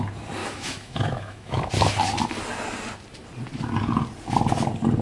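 English bulldog grunting and play-growling in several short low rumbling bouts with pauses between, its face pressed close.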